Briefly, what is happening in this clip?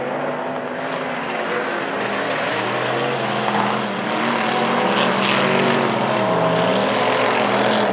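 Several dirt-track modified race cars running laps together, their engines overlapping, with pitches rising and falling as the cars go around.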